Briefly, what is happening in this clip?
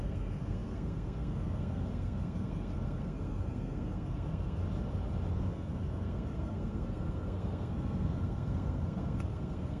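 Steady jet engine noise at an airport: a low rumble with a thin, high whine held on one pitch.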